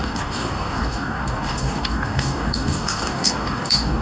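Cats chewing treats: a string of small, irregular crunches and clicks, the sharpest one near the end.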